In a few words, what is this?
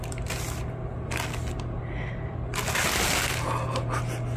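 plastic bag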